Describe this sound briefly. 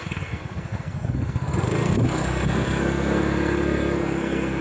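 Small motorcycle engine running steadily at a low rumble while riding along a bumpy dirt track.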